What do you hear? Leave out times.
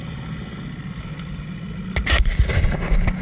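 Small outboard motor running steadily as the boat moves along.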